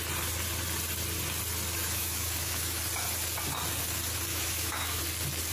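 Chopped vegetables sizzling in hot oil in a metal wok, stirred with a wooden spatula that scrapes and knocks against the pan a few times.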